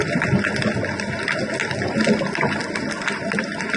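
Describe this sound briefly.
Underwater ambience picked up by a GoPro in its housing on a scuba dive: a steady crackle of countless small clicks.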